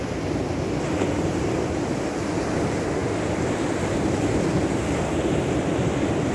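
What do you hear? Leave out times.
Sea surf washing onto a sandy beach: a steady rushing noise that swells and eases, mixed with wind on the microphone.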